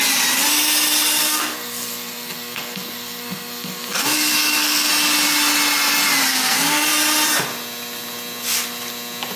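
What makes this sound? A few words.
cordless drill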